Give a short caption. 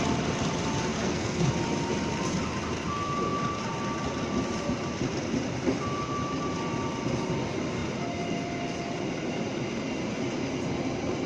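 Diesel-hauled passenger train passing close along a station platform.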